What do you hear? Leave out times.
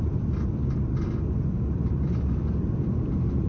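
Airbus A340-300's four CFM56-5C jet engines at takeoff power, heard from inside the economy cabin.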